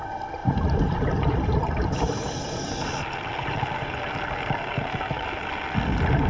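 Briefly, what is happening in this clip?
Scuba diver breathing through an Atomic regulator underwater.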